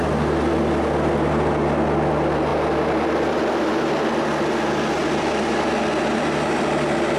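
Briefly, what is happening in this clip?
Bangladesh Railway intercity passenger train moving slowly past.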